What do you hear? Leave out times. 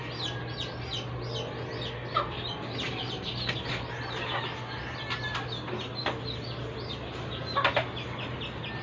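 Chickens clucking here and there, over a steady low hum.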